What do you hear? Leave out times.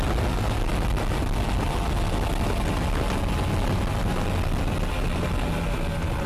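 Steady wind buffeting and water rushing past the microphone of an action camera on an inflatable towed at speed behind a motorboat, with a faint engine drone running through it.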